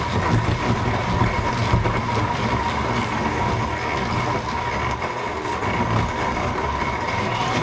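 Blendtec Designer 725 blender running its Frozen Treat program in the Twister jar, with a steady motor whine as it churns frozen bananas and almond-milk ice cubes into soft-serve ice cream. Its tone changes about seven and a half seconds in as the program shifts speed.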